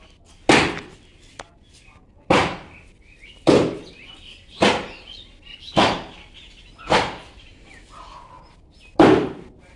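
A steady series of sharp, heavy knocks, one about every second, like repeated chopping or beating blows, with a short gap near the end of the run.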